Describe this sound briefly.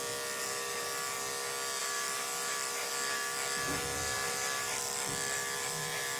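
Andis 5-speed electric dog clipper with a 7 blade running steadily as it clips through a dog's coat.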